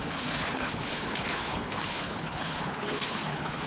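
Footsteps of a person walking at a steady pace across stone paving, over a low steady hum.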